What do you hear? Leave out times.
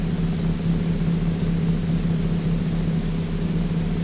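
Sling 2 light aircraft's Rotax 912 four-cylinder engine and propeller droning steadily in cruise, one constant low tone over a hiss of airflow, with no change in power.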